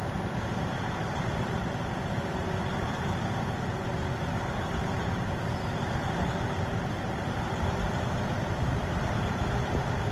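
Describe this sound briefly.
Freightliner 122SD dump truck's diesel engine running while the raised dump body is lowered.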